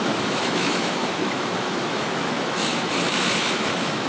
Hastedter Osterdeich, Bremen, Germany - Hydroelectric power plant
Using binaural microphones, capturing a buzzing sound and the sound of flowing water.
Deutschland, 13 May, 14:00